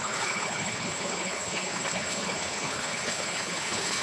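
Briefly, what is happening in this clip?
Steady outdoor background noise.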